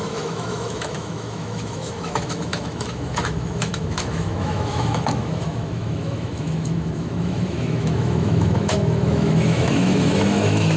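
Scattered light clicks and taps of hands and a screwdriver working on an opened LCD TV's power board and metal chassis, over a low steady hum. A louder, rougher stretch comes near the end.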